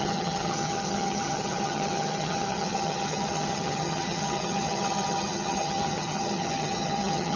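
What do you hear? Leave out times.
Steady, loud whine of a running aircraft turbine on the apron, a constant high tone over a continuous rushing noise, with no change in pitch.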